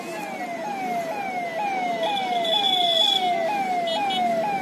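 A siren wailing in a fast repeating cycle, each sweep jumping up and sliding back down in pitch about twice a second, growing louder over the first few seconds.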